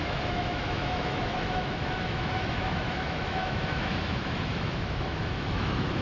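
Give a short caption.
Boeing 787-8's GEnx turbofan engines spooling up to takeoff thrust.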